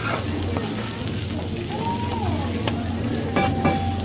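Okonomiyaki sizzling steadily on a flat iron teppan griddle, with a metal spatula scraping and clinking against the griddle; two sharp clinks a little after three and a half seconds are the loudest sounds.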